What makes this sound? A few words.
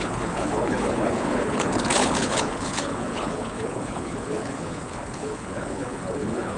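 background voices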